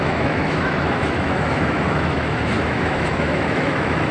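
Steady din of idling vehicles and a gathered crowd, an even background noise with no single event standing out.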